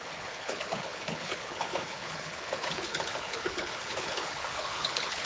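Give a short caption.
H0-scale model train, a model NSB Di 3 diesel hauling passenger coaches, running along the track with a rolling hiss and wheel clicks. It grows louder as the coaches pass close by.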